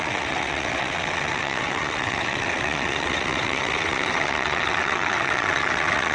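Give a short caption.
Heavy diesel trucks idling with a steady low hum, and two short, sharp hisses of truck air brakes venting.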